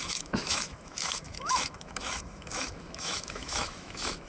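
Manual can opener cutting around the lid of a large steel food can, a rasping crunch about twice a second with each turn of the crank.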